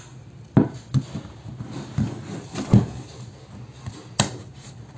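Handling noises from a cardboard tube can of refrigerated biscuit dough: about five sharp taps and clicks as the can is turned and a fingernail picks at its paper wrapper, the loudest about three seconds in.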